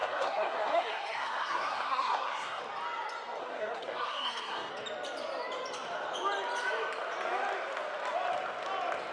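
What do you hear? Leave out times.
A basketball game in play in a gymnasium: a ball dribbling and bouncing on the hardwood court, under a steady din of unintelligible voices echoing in the hall.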